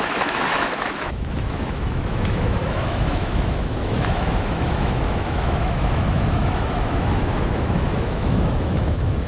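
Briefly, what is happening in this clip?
Wind buffeting the microphone of a helmet-mounted camera, mixed with skis sliding and scraping over snow on a downhill run.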